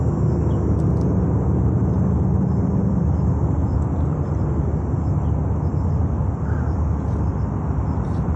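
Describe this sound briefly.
A steady, high-pitched chorus of insects trilling over a low, even hiss.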